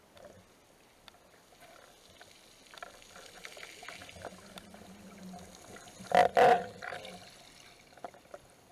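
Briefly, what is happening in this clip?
Underwater handling noise picked up through a camera housing mounted on a speargun: scattered clicks and knocks.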